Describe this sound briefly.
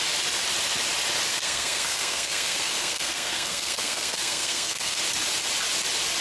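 Stuffed potato croquettes (papas rellenas) frying in a pan of olive oil: a steady, soft sizzle, with a few faint clicks of kitchen tongs.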